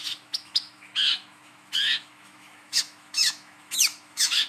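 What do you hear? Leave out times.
Male brown-throated sunbird (wiceh, kolibri kelapa) calling while held in the hand.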